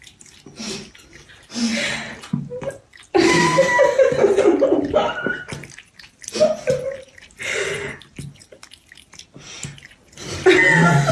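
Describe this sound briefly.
Water splashing and running in a bathroom sink, in uneven bursts with short quiet gaps.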